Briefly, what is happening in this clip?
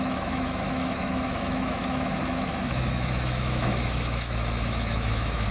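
Diesel tractor engine running steadily in a muddy-field recovery.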